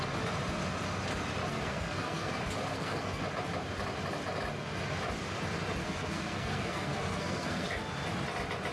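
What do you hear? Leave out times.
Steady machine-engine sound with a rapid clattering rattle like crawler tracks, going with a toy crawler bulldozer being pushed through sand.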